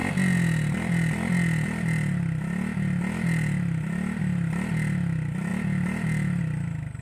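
Single-cylinder four-stroke Honda 125 underbone engine, stock but fitted with an SWR 28mm flat-slide carburetor, blipped repeatedly through its chrome aftermarket muffler, the revs rising and falling about every three-quarters of a second, then settling to idle near the end.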